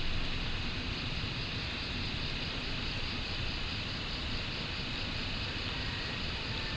茅埔坑溪生態公園, Nantou County - Early morning
Early morning, Crowing sounds, Bird calls
Nantou County, Puli Township, 桃米巷11-3號